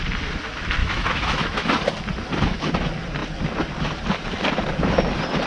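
Wind rushing over an action camera's microphone, with irregular clattering knocks of a bike riding over rough ground.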